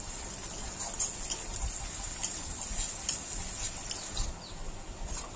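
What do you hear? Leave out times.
Sliced onions sizzling in hot oil in a karahi as they are fried brown for birista, with sharp crackles and the scrape of a metal spatula as they are stirred.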